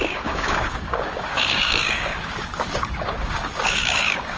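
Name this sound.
bird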